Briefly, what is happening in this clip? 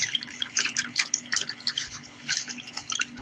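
Small green silicone-coated whisk beating mayonnaise into lime juice in a plastic container: rapid, irregular wet clicks and taps of the whisk against the container as the mixture turns creamy.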